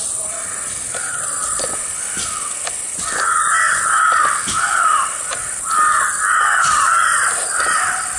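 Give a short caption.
Birds calling again and again in clusters.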